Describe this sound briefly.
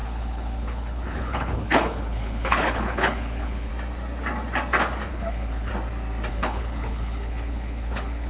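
Hitachi EX120 long-reach excavator's diesel engine running steadily under hydraulic load.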